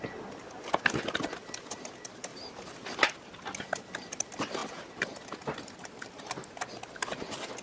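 Scattered small metal clicks and rustling at an irregular pace as a socket and extension are handled and worked down onto a spark plug deep in an engine bay, with a slightly louder click about three seconds in.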